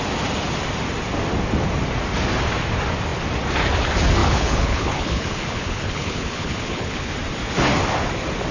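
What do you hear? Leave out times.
Thunderstorm over the sea.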